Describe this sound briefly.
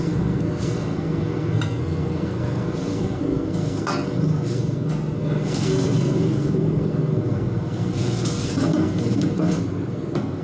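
A spoon and hands working in a stainless steel bowl of chicken marinade, scraping and knocking against the metal.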